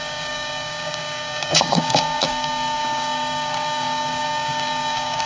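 Mostly quiet; about one and a half seconds in, a few faint clicks and taps as a small metal project box and a soldering iron are handled, then a faint steady hum.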